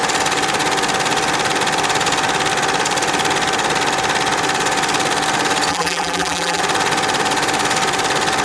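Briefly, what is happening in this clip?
Super 8 film projector running: a steady mechanical whir and clatter with a constant hum.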